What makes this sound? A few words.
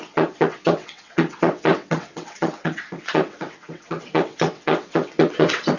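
dog licking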